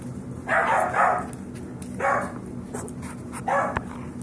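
Five-week-old Yorkshire terrier puppy barking during play: four short barks, the first two close together about a second in.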